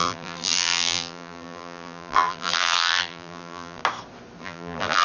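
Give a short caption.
Dry grains and beans poured from a cup into a glass bowl of water, about five separate pours, each a rushing, pattering hiss. A few sharp clicks fall between the pours.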